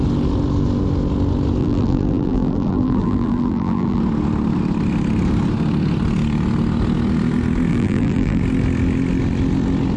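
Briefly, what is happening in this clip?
Racing kart engine at race pace, heard onboard.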